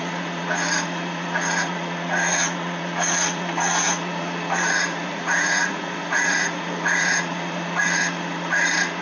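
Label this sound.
barn owl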